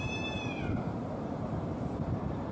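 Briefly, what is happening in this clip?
Rival stray tomcats yowling in a standoff over a female: two long drawn-out yowls, the first slowly falling in pitch.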